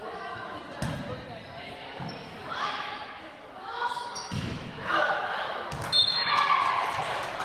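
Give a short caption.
Volleyball rally in a gym: a few sharp, echoing hits of the ball.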